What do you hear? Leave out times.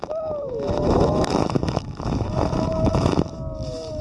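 Heavy waterfall spray and wind hitting the microphone in a rough rumble.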